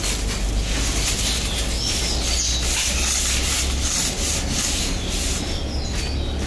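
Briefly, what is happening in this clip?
Strips of plastic on a stick toy rustling and crinkling in repeated short bursts as they are waved and batted, with small birds chirping briefly now and then in the background.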